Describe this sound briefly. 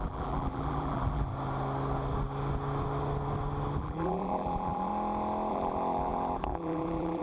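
Audi RS3's turbocharged 2.5-litre five-cylinder engine heard at the exhaust tailpipe while driving. It first runs steadily with its pitch slowly falling.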